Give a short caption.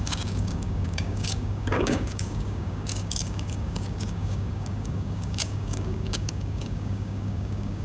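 Fingers handling and pressing glitter foam (foamiran) petals as they are glued together in a ring. Faint, scattered scratchy rustles and small clicks, with a few louder clicks.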